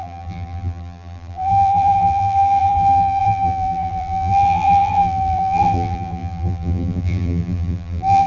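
Steam whistle of the ČSD class 310.0 tank locomotive 310.0134: a blast dies away just as it begins, then one long blast of about four seconds, and a short blast near the end.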